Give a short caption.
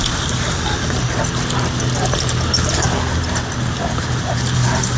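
Two large dogs, a harlequin Great Dane and a black dog, play-fighting on grass.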